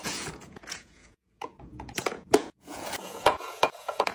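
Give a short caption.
Packaging and containers being handled during a restock: a busy run of crackling, scraping and clicking noises in short bursts, broken several times by sudden stops to silence.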